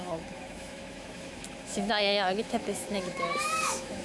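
A woman's voice: a loud, drawn-out, wavering exclamation about two seconds in, then a high call that rises and drops near the end.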